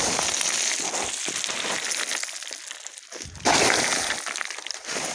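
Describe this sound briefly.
Footsteps crunching and sliding on loose scree during a steep descent, small stones clattering underfoot.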